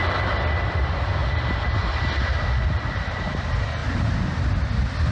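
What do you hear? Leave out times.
Boeing 737-700 turbofan jet engines running at takeoff power as the airliner rolls down the runway.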